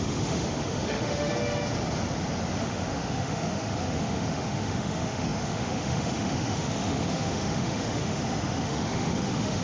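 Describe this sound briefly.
Surf breaking on a sandy beach: waves rushing up the sand as swash and draining back as backwash in a steady wash of noise.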